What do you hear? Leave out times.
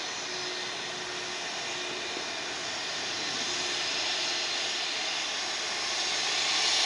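Jet airliner's engines heard as it passes.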